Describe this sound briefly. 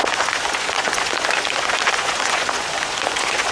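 Light rain pattering faintly as many small scattered ticks.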